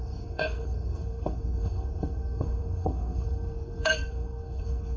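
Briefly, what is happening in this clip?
Wooden spoon stirring ground pork in a glass mixing bowl: irregular soft taps and clicks of the spoon against the glass, with two sharper knocks, over a faint steady hum.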